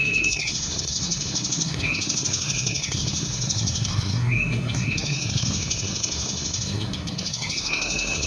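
Caged bar-winged prinia (ciblek) singing a fast, high buzzy trill that runs on with a few brief breaks. Four long, level whistled notes are heard over it.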